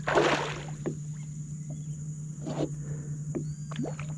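A hooked peacock bass splashing at the surface beside a kayak: one splash about a quarter of a second in, then a few small splashes and knocks.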